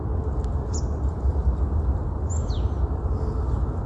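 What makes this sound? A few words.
tit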